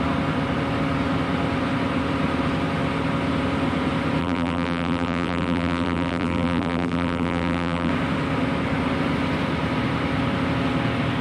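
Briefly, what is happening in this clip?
Steady drone of ship's machinery running, an engine sound with several held tones that does not change.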